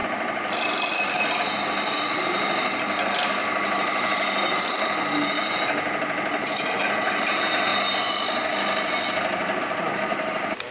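Pedestal bench grinder running, its abrasive wheel grinding a welded steel-rod frame: a steady rasping hiss over the motor's hum, with a couple of short breaks as the work is eased off the wheel. The grinding stops about nine seconds in and the machine sound fades out soon after.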